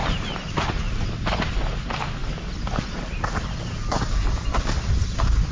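Footsteps crunching on dry, loose earth at a walking pace, about two steps a second, over a low rumble.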